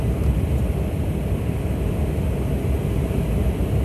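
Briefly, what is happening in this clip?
Steady noise of engines and rushing air inside a jet airliner's cabin on final approach. Even and unbroken, mostly low in pitch.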